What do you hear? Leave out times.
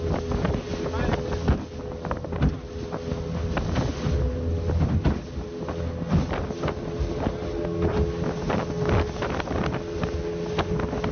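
Outboard motor of a small open boat running steadily at speed, with the hull knocking and slapping on the chop and wind buffeting the microphone.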